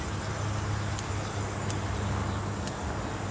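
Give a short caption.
A motor or engine hums steadily.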